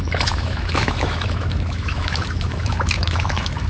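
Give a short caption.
Shallow river water lapping and trickling among rocks at the shoreline, a steady wash full of small crackling ticks.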